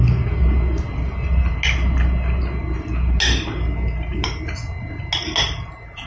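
Metal spoon clinking and scraping against a glass bowl of rice and mung bean stew, about five sharp clinks, the loudest about three and a half seconds in.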